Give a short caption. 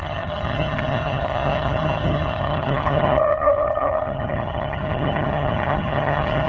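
Steady wind rush and tyre rumble on a bike-mounted action camera's microphone as a mountain bike rolls along a paved road.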